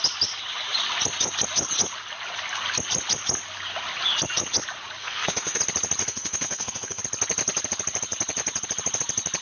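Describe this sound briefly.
Kolibri ninja sunbird chirping and twittering in quick, high-pitched phrases.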